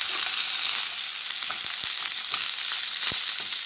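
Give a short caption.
Celery, carrot and mushroom slices sizzling in hot oil in a nonstick wok, stir-fried with a wooden spatula that scrapes and taps against the pan again and again.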